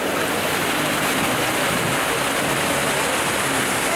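Fountain jets and water cascading down a long steel water wall: a steady splashing rush of falling water.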